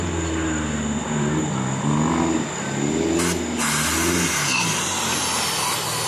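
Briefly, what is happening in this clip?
Toyota AE86 Corolla's engine revving up and down several times as the car drifts on grass.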